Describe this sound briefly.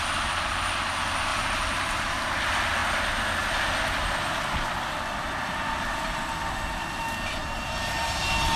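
John Deere 9430 four-wheel-drive tractor's diesel engine running steadily under load while pulling an air drill through the field, growing louder as it draws near and passes.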